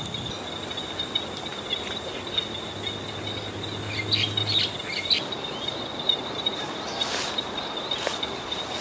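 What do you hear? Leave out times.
Outdoor ambience: a steady high-pitched insect drone with scattered short chirping bird calls.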